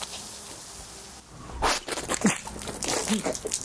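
Freshly opened aluminium energy-drink can fizzing, a steady hiss for about a second and a half, followed by a string of short, irregular sounds.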